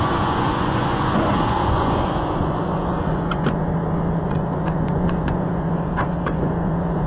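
30-ton Mammoth rooftop HVAC unit running with a steady, even noise, which turns a little quieter about two and a half seconds in and leaves a steady low hum. Sharp clicks from the access door's latch come about three and a half seconds in and twice near the end.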